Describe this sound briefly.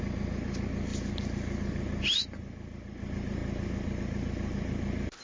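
A vehicle engine idling steadily, with two short dropouts.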